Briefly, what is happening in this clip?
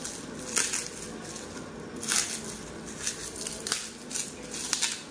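Clear plastic wrapping crinkling and crackling as it is peeled and pulled off by hand, with irregular sharp crackles that come and go.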